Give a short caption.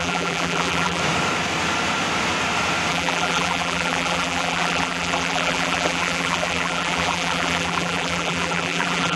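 Motor-driven grinding machine running steadily: a constant loud mechanical noise with a low hum and a thin steady whine.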